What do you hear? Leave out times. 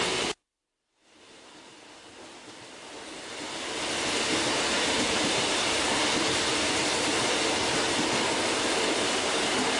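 A passenger train running along the track, heard from the vestibule beside an open carriage door: a loud, steady noise of the train moving.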